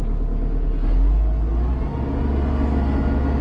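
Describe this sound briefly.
Kubota tractor's diesel engine running steadily at high rpm, driving the PTO-powered front snow blower as it clears snow, heard from inside the closed cab.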